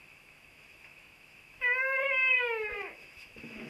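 A baby's single drawn-out wail, about a second long, holding its pitch and then sliding down as it fades.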